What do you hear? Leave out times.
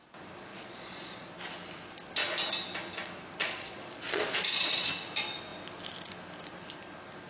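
Wolf pelt being pulled down off the hanging carcass: a few short bursts of tearing and rustling as the hide comes away.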